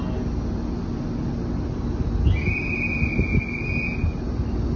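A single steady whistle blast, a high tone lasting a little under two seconds from about halfway in. Beneath it runs the steady low hum of the Hokuso Railway 7500-series electric train standing at the platform.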